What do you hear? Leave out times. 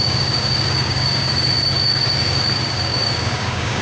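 MARC commuter train of bilevel coaches running away on the rails.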